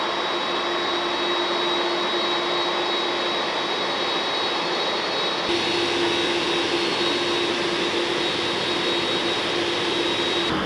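Boeing 767 airliner's jet engines running on the apron: a steady rushing noise with a high whine and a lower hum. The sound changes abruptly about halfway through and again near the end.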